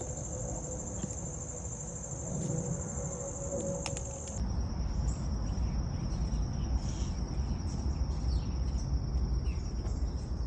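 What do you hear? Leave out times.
Steady high-pitched trilling of insects in the garden.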